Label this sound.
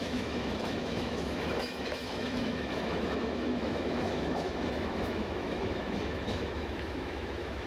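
diesel locomotive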